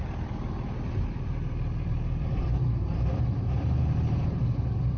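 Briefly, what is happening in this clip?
Cummins 6.7-litre turbo diesel of a 2011 Ford F750 idling steadily.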